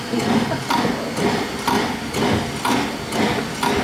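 Narrow-gauge steam locomotive rolling slowly, heard from the footplate: a steady rhythm of sharp metallic clicks, about one loud click a second with a softer one between, over a low running rumble.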